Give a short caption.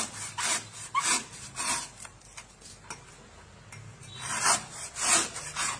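Kitchen knife paring the fibrous husk off a young green coconut in short, repeated scraping strokes.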